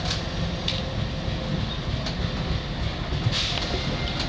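Railroad tank car rolling slowly along the track during a shove toward a coupling, its wheels rumbling steadily on the rails with a few sharp metal clicks and a brief high screech about three and a half seconds in.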